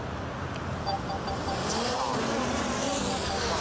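Small quadcopter drone spinning up and lifting off, its propellers making a thin, insect-like buzzing whine that grows louder about one and a half seconds in as it rises.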